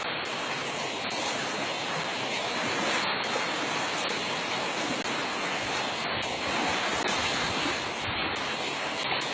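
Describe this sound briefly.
Steady rushing of fast-flowing stream water running through a narrow channel.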